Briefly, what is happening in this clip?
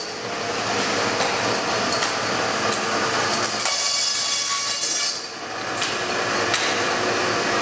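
Band saw cutting a frozen tuna.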